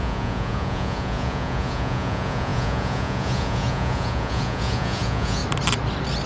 20211010 RiuBesòsCarrerVilella Traffic Birds Noisy Complex
Urban Ambience Recording at Besòs River by Ronda Litoral, at the Vilella Street crossing, Barcelona, October 2021. Using a Zoom H-1 Recorder.
Traffic, Complex, Birds, Noisy